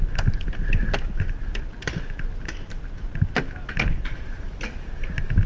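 Irregular sharp clicks and cracks of skirmish guns firing around the field, with two louder cracks a little before and a little after three and a half seconds in.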